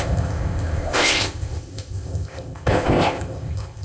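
Spatula stirring a thick mushroom cream sauce in a pan: three short wet scraping strokes, at the start, about a second in, and about three seconds in.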